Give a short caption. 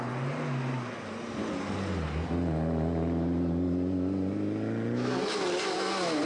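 Several rally cars racing uphill one after another, their engines revving hard and climbing and falling in pitch through repeated gear changes.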